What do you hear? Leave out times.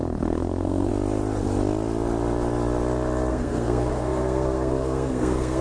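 2015 SSR 125cc pit bike's single-cylinder four-stroke engine held at high revs through a long wheelie.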